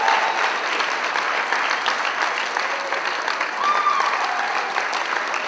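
Crowd applauding, with a few shouts of cheering rising over the clapping. The applause eases off slightly toward the end.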